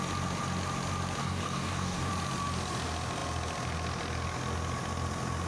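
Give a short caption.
Tractor-driven wheat thresher running steadily, powered through a PTO shaft.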